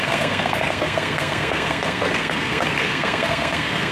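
Rain falling, heard as an even hiss with irregular drops ticking close by.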